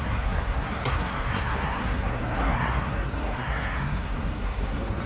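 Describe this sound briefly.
Steady high-pitched chorus of crickets chirping, with a faint low rumble underneath.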